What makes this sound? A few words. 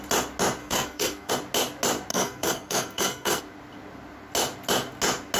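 hammering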